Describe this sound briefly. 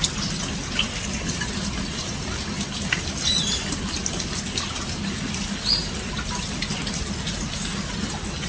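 Light autumn rain dripping and pattering onto earthenware jangdok crocks, scattered single drops ticking throughout. A few short, high bird chirps come through.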